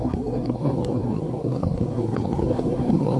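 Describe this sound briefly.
BMW adventure motorcycle running under way on knobby Mitas E-10 tyres, engine note over wind and road noise.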